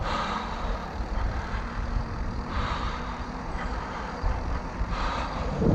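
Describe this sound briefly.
Mountain bike rolling along a paved road: a quiet, steady low rumble of tyres on asphalt.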